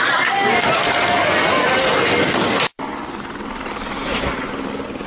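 Voices and bowling-alley din that cut off suddenly about two and a half seconds in, followed by steady outdoor noise. Near the end come loud knocks as a car crashes off a road.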